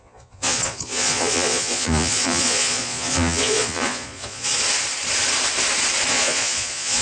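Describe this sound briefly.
Plastic bags rustling and crinkling as they are handled, with several sharp knocks and thumps mixed in.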